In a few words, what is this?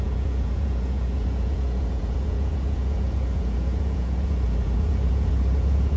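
aircraft engine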